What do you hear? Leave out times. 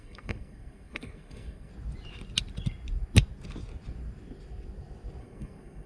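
Plastic clicks and rustling of a USB charging cable being pulled from one car USB port and plugged into the other, with a phone being handled. There are a few sharp clicks.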